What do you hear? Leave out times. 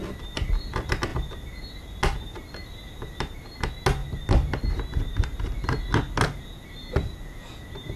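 Irregular light clicks and taps, a dozen or so spread unevenly, with a few sharper ones, as a screwdriver works the screws of a laptop's plastic bottom cover and hands handle the panel.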